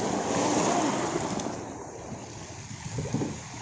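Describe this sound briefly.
Small waves washing onto a pebble beach, with wind on the microphone.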